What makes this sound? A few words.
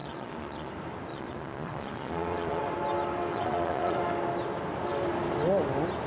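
train horn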